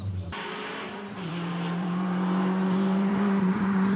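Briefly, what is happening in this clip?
Opel Kadett GSi rally car's four-cylinder engine being driven hard, its note climbing with the revs and falling sharply at each gear change.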